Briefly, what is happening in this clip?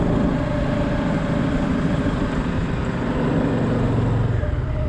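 Bajaj Dominar 400's single-cylinder engine running under way, its pitch rising and falling with the throttle.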